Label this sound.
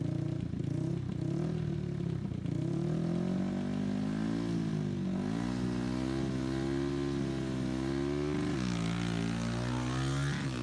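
ATV engine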